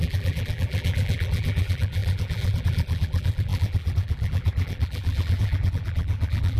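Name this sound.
car engine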